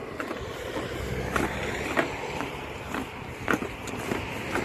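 Footsteps on pavement, a sharp step about every half second, over a steady low rumble of outdoor noise.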